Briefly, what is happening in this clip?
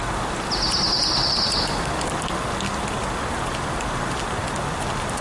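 A fox squirrel nibbling seeds close by: small dry clicks throughout.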